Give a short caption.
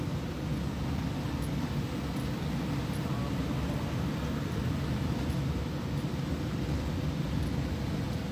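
Steady engine and road noise of a vehicle driving at road speed, a constant low rumble that does not change much.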